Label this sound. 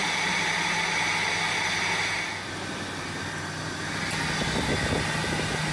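car engine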